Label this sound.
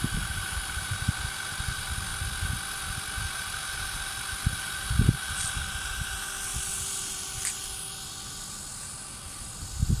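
motor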